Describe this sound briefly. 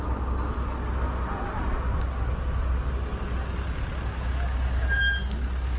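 Steady low wind rumble on the microphone of a camera riding on an electric bike, over street traffic noise.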